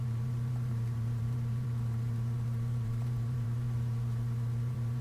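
Steady electrical hum with hiss and crackle: the background noise of a cheap computer microphone recording with its noise suppression switched off.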